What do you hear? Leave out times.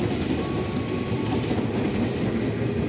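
Ex-JR 205 series electric commuter train running along the tracks, its motor hum rising slowly in pitch as it gathers speed, with the wheels clattering over rail joints and points.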